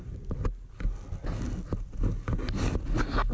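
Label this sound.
camera handling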